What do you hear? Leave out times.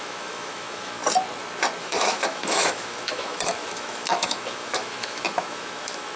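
Light handling noises.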